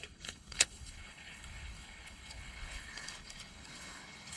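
A cast with a baitcasting rod and reel: a short swish at the start, one sharp click just over half a second in, then quiet reeling over a low rumble.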